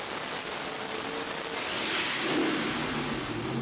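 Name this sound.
car engine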